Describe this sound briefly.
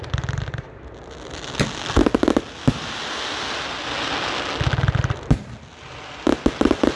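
Aerial firework shells bursting in a display.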